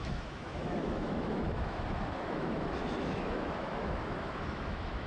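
Wind buffeting the microphone over the steady wash of ocean surf on a beach.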